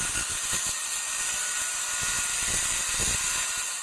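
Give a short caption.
Circular saw running with its blade cutting along a line through particleboard: a steady high whine throughout.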